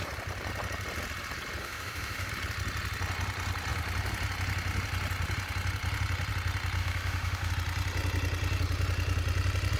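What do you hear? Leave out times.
BMW motorcycle engine pulling away and accelerating.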